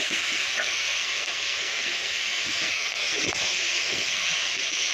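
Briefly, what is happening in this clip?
Swollen, muddy river rushing steadily below, heard as a continuous hiss of water. A few sharp knocks break through it.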